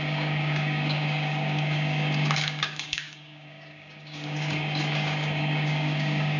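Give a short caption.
Industrial twin-shaft shredder running empty.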